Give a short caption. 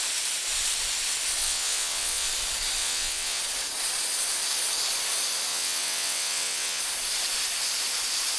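Oxyacetylene cutting torch hissing steadily as it cuts through steel plate.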